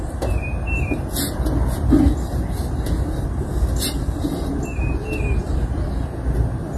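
Birds chirping faintly with short, scattered calls, over a steady low rumble. Two brief sharp clicks come about a second in and near the middle.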